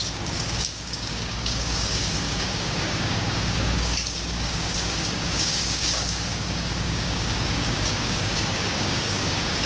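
Rain falling on a ferry's covered deck, a steady hiss, over the low steady hum of the boat's engine.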